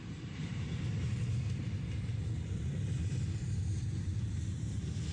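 Double-stack intermodal freight train's well cars rolling past: a steady, loud rumble of steel wheels on the rails that swells slightly about half a second in.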